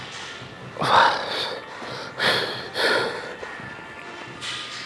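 A person breathing hard in short, noisy exhales, four or so spaced about a second apart.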